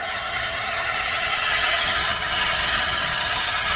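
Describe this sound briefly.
Steady machine noise.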